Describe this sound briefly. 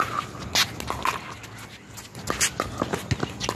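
Pickleball rally: sharp pops of paddles striking the hollow plastic ball in quick exchanges.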